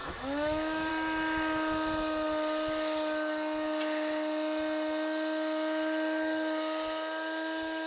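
Built-in grinder of a Cuisinart grind-and-brew coffee maker running empty, with no beans in it: the motor spins up with a quick rising whine, then holds a steady whine.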